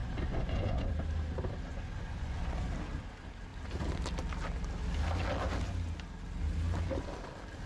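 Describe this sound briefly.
Jeep driving slowly over a rocky dirt trail: engine rumble with uneven surges of tyres crunching and grinding over rock and gravel.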